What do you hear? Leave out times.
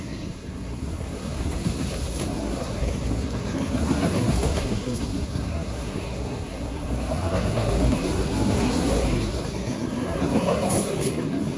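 Norfolk Southern freight train of autorack cars rolling past.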